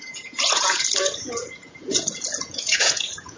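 Pool water splashing and lapping as a child paddles with her arms, in a few small irregular splashes.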